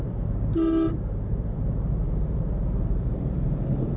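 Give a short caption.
Steady low rumble of road and engine noise inside a moving car's cabin.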